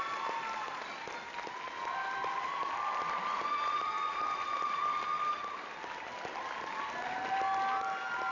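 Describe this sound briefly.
An audience applauding and cheering loudly after an a cappella performance, with whoops and shouts over the clapping.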